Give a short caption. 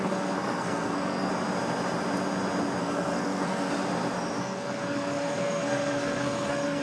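Large Pama boring and milling machine running with a steady mechanical whine and hum.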